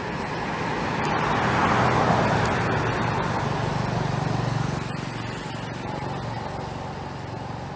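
A motor vehicle passing by: its tyre noise and low engine hum swell to a peak about two and a half seconds in, then fade away over the next few seconds.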